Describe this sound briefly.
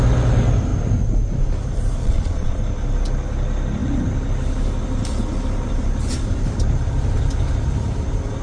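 Caterpillar C13 inline-six diesel engine of a Sterling L9500 dump truck running as the truck is driven slowly, heard from inside the cab as a deep, steady drone.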